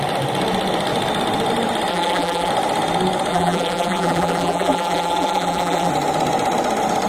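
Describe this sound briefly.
Radio-controlled model machinery running: a steady mechanical whine with a rumbling undertone that wavers but never stops.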